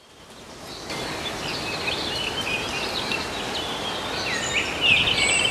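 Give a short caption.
Woodland birds singing, many short chirps and trills over quiet country air.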